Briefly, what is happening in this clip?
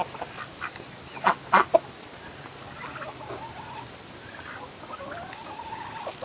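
A flock of domestic ducks quacking in short, repeated calls, mixed with chickens clucking.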